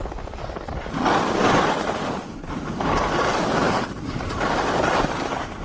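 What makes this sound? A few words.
skis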